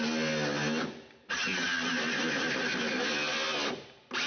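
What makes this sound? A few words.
angle grinder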